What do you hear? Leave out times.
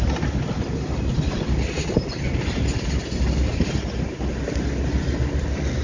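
Freight cars rolling past: a steady low rumble of steel wheels on rail.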